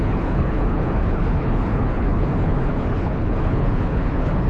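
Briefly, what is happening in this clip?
Steady road and engine noise of a car driving, with no sudden changes.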